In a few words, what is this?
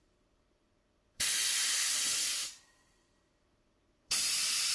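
pneumatic actuator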